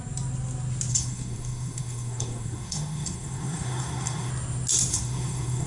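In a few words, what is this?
clicks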